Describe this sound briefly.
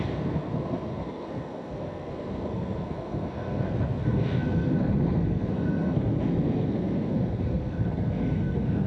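Hurricane-force wind blowing hard across the microphone: a loud, deep rush that swells and ebbs.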